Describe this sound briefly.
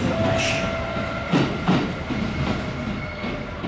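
Electric commuter train moving along the station tracks, its wheels knocking over the rail joints.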